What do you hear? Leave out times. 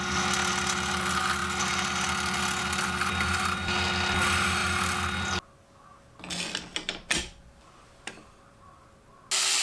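Workshop sounds.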